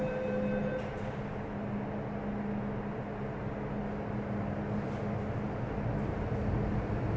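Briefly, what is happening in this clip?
MTR M-train electric multiple unit approaching and running into the station behind platform screen doors: a steady rushing rumble that slowly grows louder.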